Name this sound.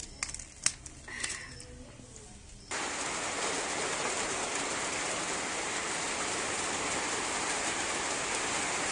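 rain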